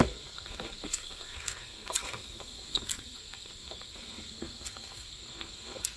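Eating sounds: a scattered handful of short clicks and smacks from chewing and from fingers picking rice off a plate, the loudest about a third of half a second in. A steady faint high hiss lies underneath.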